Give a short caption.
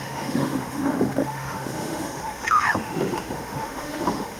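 A bird calling.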